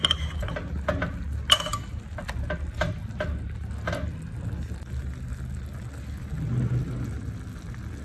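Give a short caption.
Chicken cooking in dark sauce in a clay pot, with a steady low rumble and sizzle. Sharp clicks of metal tongs and utensils against the pot and bowl come through it.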